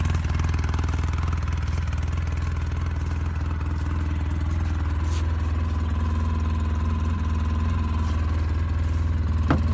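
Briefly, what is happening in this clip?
Polaris RZR 800 side-by-side's twin-cylinder engine idling steadily, its engine freshly rebuilt by the factory.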